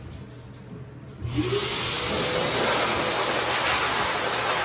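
Self-service dog wash station's pet dryer blower switching on about one and a half seconds in: a short rising whine as the motor spins up, then a steady rush of air from its hose.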